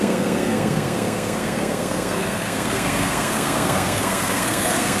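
Van's RV-10 light aircraft taxiing, its piston engine and propeller running steadily at low power.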